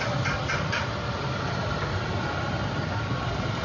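Eggs frying on a large flat steel griddle over a steady low rumble, with a few light clicks of a metal spatula on the steel in the first second.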